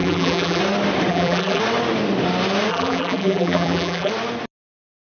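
Wankel rotary engine running on a test stand, its revs rising and falling several times as the throttle is blipped. The sound cuts off suddenly about four and a half seconds in.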